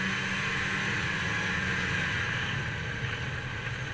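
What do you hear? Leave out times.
Snowmobile engine running under way over snow, its pitch rising and falling several times with the throttle, with a high whine over the engine note.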